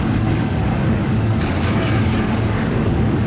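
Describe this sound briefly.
Train rolling past at close range: a steady rumble with wheel clatter over the rail joints.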